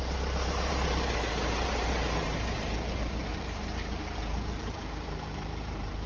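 A Robur LD2002A 4x4 truck's air-cooled diesel engine running as the truck drives past: a steady low rumble under an even rushing noise.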